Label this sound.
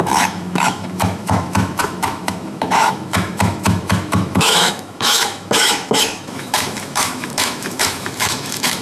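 knife chopping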